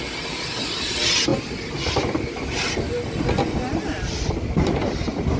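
Steam hissing in short, irregular bursts from a British Railways Ivatt Class 2MT 2-6-2 tank locomotive, the loudest burst about a second in. A few sharp metallic clicks follow through the second half.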